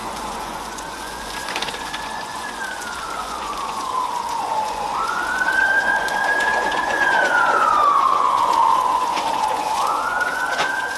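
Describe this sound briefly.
Food sizzling on a flat-top griddle with an egg frying, a steady hiss.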